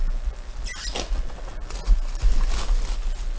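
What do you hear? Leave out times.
Plastic shrink-wrap on a cardboard hobby box crinkling and rustling as gloved hands handle and turn the box, in several short bursts.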